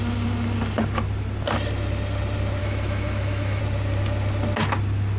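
Cassette transport keys of a Philips AJ3800 clock-radio cassette recorder clicking as they are pressed and latch: a few sharp clicks, the loudest about four and a half seconds in. Under them a steady low mains hum from the set, and in between a faint steady whine from the tape mechanism, winding the tape back.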